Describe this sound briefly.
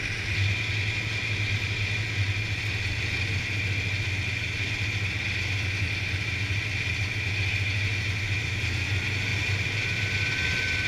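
Polaris Indy snowmobile's two-stroke engine and track running steadily at trail speed, with a steady high whine over the engine note.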